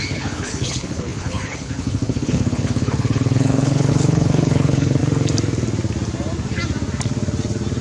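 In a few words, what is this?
engine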